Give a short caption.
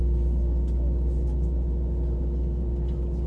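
Steady low drone inside the cabin of an Airbus A321 on the ground, with a steady higher hum over it and a few faint ticks.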